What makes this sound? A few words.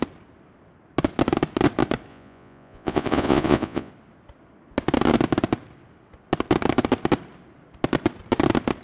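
fireworks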